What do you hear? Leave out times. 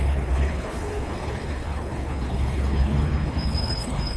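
Road traffic.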